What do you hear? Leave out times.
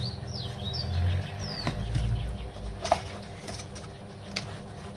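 Small birds chirping in the background.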